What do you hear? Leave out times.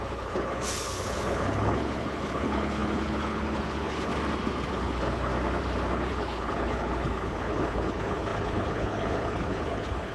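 Diesel engine of an 8x8 off-road trial truck running under load as it crawls slowly over rocks.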